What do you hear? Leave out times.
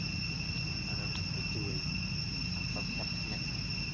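Steady high-pitched drone of insects, cicadas or crickets, holding one pitch without a break, over a low background rumble.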